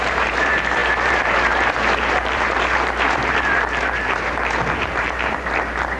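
Audience applauding steadily, a dense patter of many hands, with two brief high wavering calls rising over it; the applause thins out near the end.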